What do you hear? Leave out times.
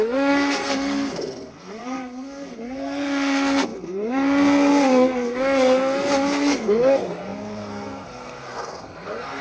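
Snowmobile engine revving hard while climbing through deep powder. The pitch dips and climbs again several times as the throttle is worked.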